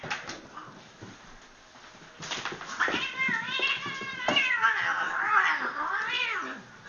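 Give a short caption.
Cats fighting.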